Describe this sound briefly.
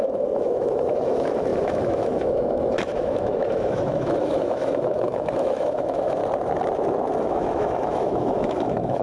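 Skateboard wheels rolling over stone and tile paving with a steady rumble.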